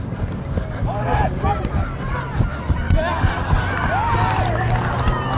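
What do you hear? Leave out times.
Players shouting and calling to each other across a rugby league field in short, scattered calls, with a faint steady low hum underneath.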